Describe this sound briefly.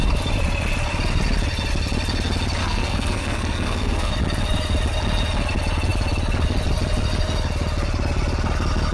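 Honda Valkyrie's flat-six engine idling steadily.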